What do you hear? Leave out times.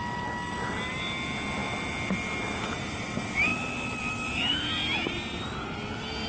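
Electric motor and propeller of an FMS P-47 Razorback RC warbird, run on a six-cell LiPo pack, whining up in pitch as the throttle opens for the takeoff roll.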